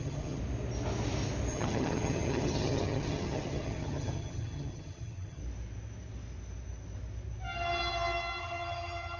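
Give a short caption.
HGMU-30 diesel-electric locomotive running light, its engine running with a low rumble as it passes close by.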